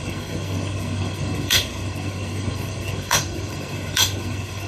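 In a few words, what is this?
soldering gun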